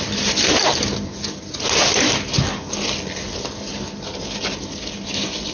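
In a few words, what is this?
fabric rustling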